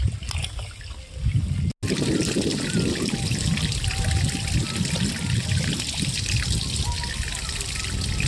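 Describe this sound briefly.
Shallow canal water sloshing and trickling around a person wading.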